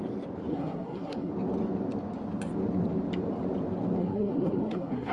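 Utensils clicking and clinking against dishes during a meal: a handful of sharp, separate clinks, the loudest near the end, over a steady low rumble.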